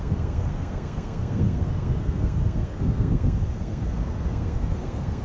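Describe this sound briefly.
Steady rush of river water, with wind buffeting the microphone in uneven low gusts.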